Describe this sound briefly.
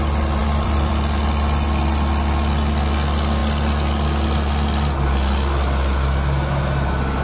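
Heavy diesel engine running.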